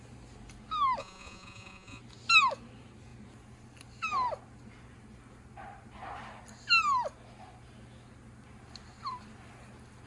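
A young orange-and-white kitten mewing four times in thin, high, peeping cries, each falling sharply in pitch, with a shorter faint mew near the end.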